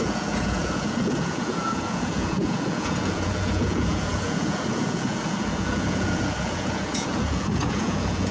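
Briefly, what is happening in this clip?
Everdigm EHB06 hydraulic breaker on a Komatsu PC78US mini excavator hammering into rock, a continuous mechanical clatter over the excavator's running diesel engine.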